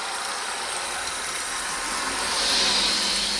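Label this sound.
bus interior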